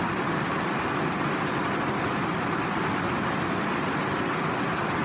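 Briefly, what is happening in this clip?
The Tanew river running over low rock-step cascades: a steady, even rush of water.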